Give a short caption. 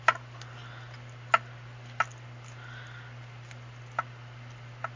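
Scattered light clicks and taps, about eight spread unevenly, from hands coiling fine craft wire around a metal pokey tool, over a steady low hum.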